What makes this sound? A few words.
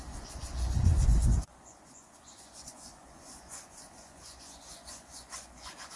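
hand rubbing food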